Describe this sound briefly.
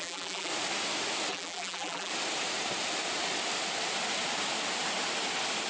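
Steady hiss of heavy storm rain falling on pavement and foliage.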